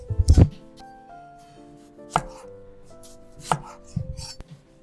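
Chef's knife slicing a tomato on a wooden cutting board: the blade knocks on the board, loudest twice in quick succession about half a second in and then roughly once a second, with the sound of the blade cutting through the tomato in between.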